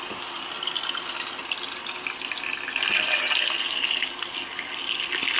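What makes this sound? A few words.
water tap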